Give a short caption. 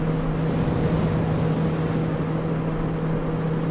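A steady low hum.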